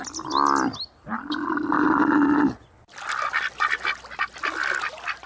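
A camel's drawn-out pitched calls, twice, with small birds chirping above them at first. A little over halfway through this gives way to a group of mallard ducks quacking rapidly in short, overlapping calls.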